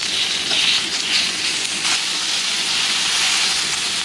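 Strips of beef sizzling on a hot round griddle pan over a portable gas burner: a steady, fluctuating hiss with a few small pops.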